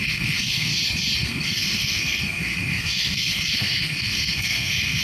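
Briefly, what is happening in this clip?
Night insects chirping in a steady, pulsing chorus. Underneath is the low rush of a wood campfire burning, with a few soft crackles.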